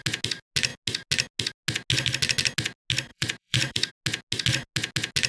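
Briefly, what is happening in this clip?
Typing on a computer keyboard.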